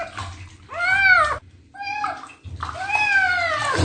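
A young kitten meowing repeatedly while being washed: about four high, arching cries, the last one the longest, with water splashing in a basin.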